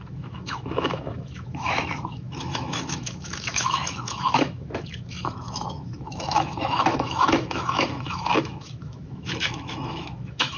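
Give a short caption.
A person biting and chewing freezer frost: a run of irregular crunches, some sharp and clicky, with short pauses between mouthfuls.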